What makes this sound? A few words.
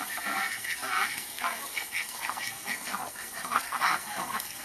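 duck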